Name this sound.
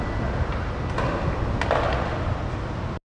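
skateboard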